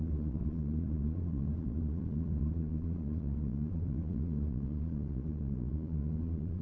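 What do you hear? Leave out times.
Boeing 737 MAX 9's CFM LEAP-1B engines and landing roll, heard from the cabin.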